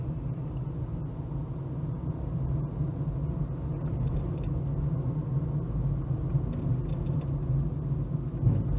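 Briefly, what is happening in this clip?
A car's engine and road noise heard from inside the cabin while driving: a steady low rumble, with a few short knocks or bumps along the way.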